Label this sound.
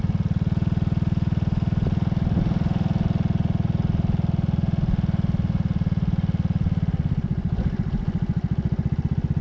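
motorcycle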